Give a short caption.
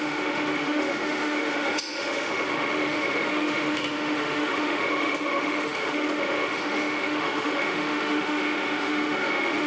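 Electric meat grinder running steadily under load as it forces meat through the mincing plate.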